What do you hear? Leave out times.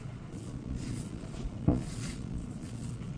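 Cardamom-bun dough being kneaded by hand on a countertop as butter is worked into it: soft rubbing and squishing, with three sharp knocks of the dough or hand against the counter.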